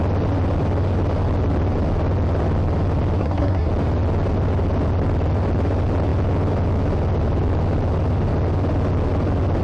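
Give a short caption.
Tecnam P92 Echo Super light aircraft's engine and propeller running steadily at constant power, a loud, unchanging drone with a strong low hum.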